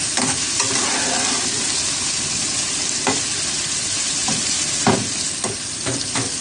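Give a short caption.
Chopped onion and broccoli sizzling in hot oil in a nonstick frying pan, stirred with a metal spoon.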